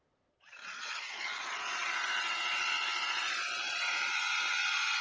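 DeWalt 12V DCH072 compact SDS rotary hammer hammering its bit against a steel test fixture at full power, on a freshly charged 5 Ah battery. It starts about half a second in as a fast, steady stream of blows and stops just before the end.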